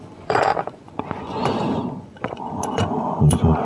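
Small plastic model-kit parts being handled and fitted by hand: scattered light clicks and taps with rustling between them.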